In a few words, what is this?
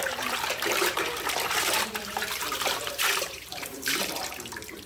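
water tap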